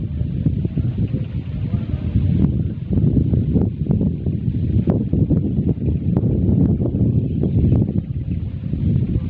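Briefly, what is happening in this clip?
Wind buffeting the camera microphone: a loud, low rumble that rises and falls in gusts throughout.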